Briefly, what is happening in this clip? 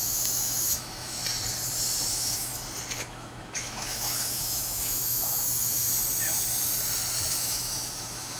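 Surgical suction aspirator hissing through a straight suction tip in the nose, clearing blood and mucus after sinus balloon dilation. The hiss rises and falls and cuts out briefly a couple of times as the tip moves.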